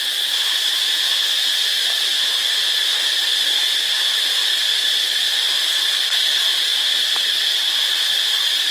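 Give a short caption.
Steady insect chorus, a constant high-pitched buzz that does not change, with a few faint clicks.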